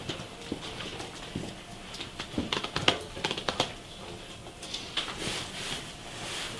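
LP record sleeves being flipped through in a shop bin: a run of soft taps and clacks, busiest about two and a half to three and a half seconds in.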